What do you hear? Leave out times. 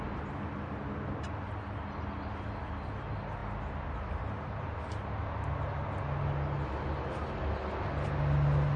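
A steady low mechanical hum, like a motor or distant traffic.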